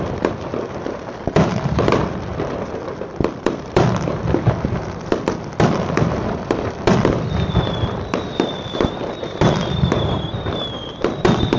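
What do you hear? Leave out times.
Fireworks display: a rapid, irregular series of sharp bangs from bursting shells, each trailed by a low rumble.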